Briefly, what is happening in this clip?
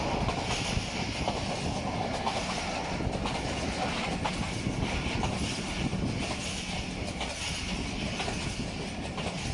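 Passenger train coaches running along jointed track: a steady rumble of wheels on rail, with the clickety-clack of the wheels passing over rail joints, heard from a moving coach.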